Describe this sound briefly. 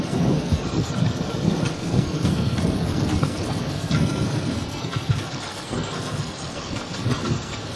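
Steady rain.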